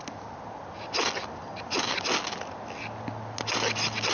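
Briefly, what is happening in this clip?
A knife scraped down a ferrocerium fire steel again and again to throw sparks onto tinder.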